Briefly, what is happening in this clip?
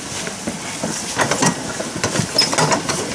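Irregular clatter and knocks of a two-wheeled hand cart loaded with concrete slabs being wheeled over grass, the slabs bumping and shifting on the cart.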